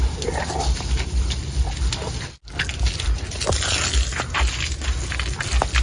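Water from a garden hose spraying and splattering on elephants and a wet road surface, a steady crackling hiss with many small splashes. The sound drops out briefly about two and a half seconds in.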